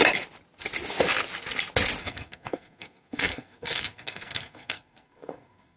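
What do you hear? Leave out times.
Red lid being screwed onto the glass globe of a Jelly Belly mini jelly bean machine filled with jelly beans: a run of short rattling, scraping strokes.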